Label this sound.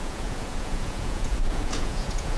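computer mouse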